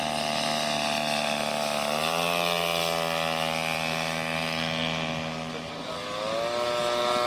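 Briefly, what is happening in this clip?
Engines of large-scale RC model aircraft running in flight, more than one engine note at once.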